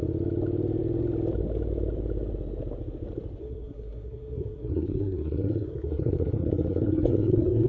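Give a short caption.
Honda NC700 motorcycle's parallel-twin engine running as the bike is ridden along a rough dirt track.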